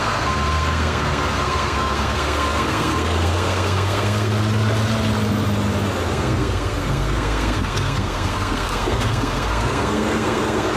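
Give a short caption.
Diesel engines of heavy sugar beet loading machinery running steadily.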